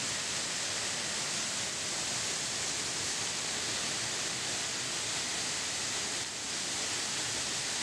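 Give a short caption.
Waterfall pouring onto rocks close by.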